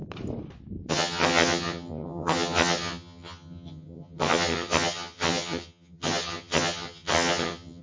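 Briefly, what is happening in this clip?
AR-15-style carbines firing single shots, many of them with short, uneven gaps, sometimes from two shooters at once.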